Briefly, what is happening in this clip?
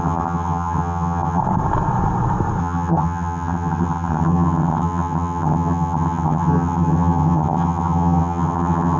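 Underwater sound from a camera held below the surface during a freedive.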